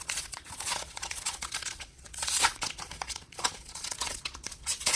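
Foil-lined wrapper of a Topps trading card pack being torn open and crinkled by hand: irregular crackling and tearing, loudest about two seconds in and again near the end.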